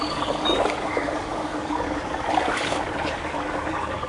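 Water trickling steadily out of a culvert pipe into a shallow pool, with a few faint ticks.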